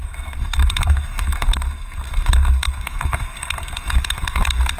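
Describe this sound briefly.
Downhill mountain bike ridden fast down a dirt and rocky trail, heard from a helmet camera: wind rumbling on the microphone, tyre noise on dirt and stones swelling and fading with speed, and frequent sharp clicks and clatters as the bike rattles over bumps.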